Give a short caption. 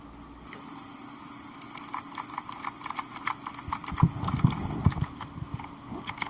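Rakk Kimat XT.LE mechanical keyboard with blue clicky switches being typed on rapidly: fast runs of crisp key clicks.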